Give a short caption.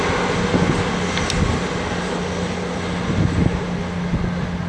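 Class 158 diesel multiple unit running past with a steady engine drone, with occasional low thumps and a couple of sharp clicks.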